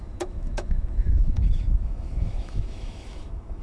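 LEGO Technic plastic body panels clicking into place twice as the rear clamshell is pressed back on. Underneath runs an uneven low rumble of wind on the microphone.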